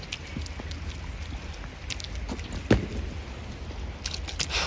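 Rain dripping and pattering on wet paving stones in scattered light ticks, with one sharp, loud knock about three seconds in.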